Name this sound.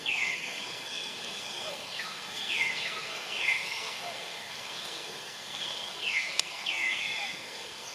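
bird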